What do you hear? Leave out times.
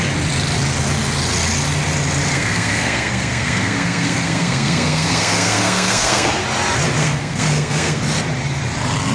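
Monster truck engine running loud and revving repeatedly, its pitch climbing and falling several times.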